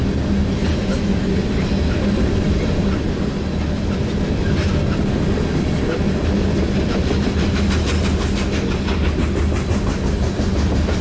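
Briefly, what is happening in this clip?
Freight train of covered hopper cars rolling past fast: a steady rumble of steel wheels on rail with rapid clickety-clack and rattling.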